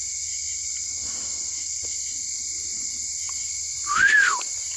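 Steady night chorus of crickets and other insects. About three and a half seconds in comes one short, loud call that rises and then falls in pitch.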